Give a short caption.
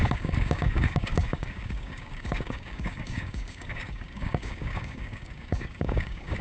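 Mountain bike descending a dirt trail at speed: tyres rumbling over dirt and roots, with the bike rattling and clattering irregularly over bumps, and wind buffeting the camera microphone.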